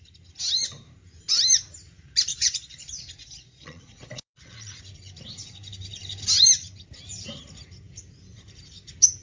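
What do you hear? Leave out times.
Male olive-backed sunbird calling in short bursts of high, rapid chirping twitters.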